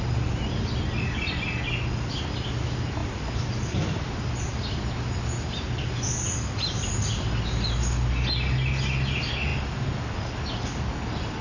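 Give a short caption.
Outdoor ambience.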